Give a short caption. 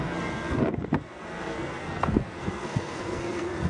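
Class 158 diesel multiple unit running slowly into the platform, its underfloor diesel engines giving a steady drone with a thin high whine.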